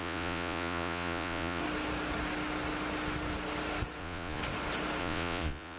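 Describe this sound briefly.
Steady background noise with a constant low hum, broken by a few faint ticks and two short knocks later on.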